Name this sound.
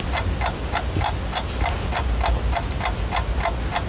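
ticking clock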